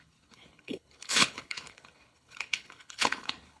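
The paper wrapper of a Pokémon trading card booster pack being torn open by hand: one sharp rip about one and a half seconds in, followed by lighter crinkling of the wrapper.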